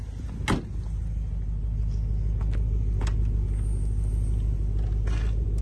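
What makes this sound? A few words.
car engine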